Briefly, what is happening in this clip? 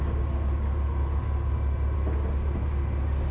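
Isumi Railway diesel railcar running along the line: a low engine drone with wheel-on-rail noise.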